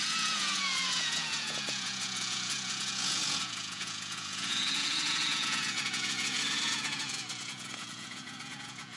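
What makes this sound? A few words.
snowmobile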